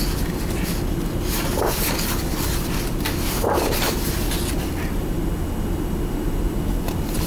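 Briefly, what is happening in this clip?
Pages of a colouring book being handled and turned: soft paper rustling.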